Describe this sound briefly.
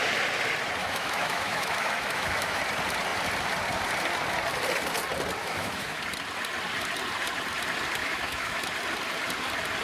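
5-inch gauge live-steam model of Leek and Manifold Valley Light Railway engine No. 2 running along a raised track: a steady rushing noise of steam and wheels on the rails, with fine clicking.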